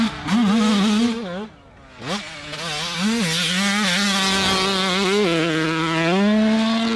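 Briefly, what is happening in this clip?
Dirt bike engine revving hard, its pitch climbing and dropping again and again as the rider twists the throttle and shifts gears.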